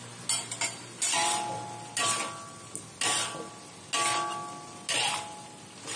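Metal spatula scraping and knocking against a steel wok while stir-frying minced chicken, about once a second. Each stroke leaves a brief metallic ring.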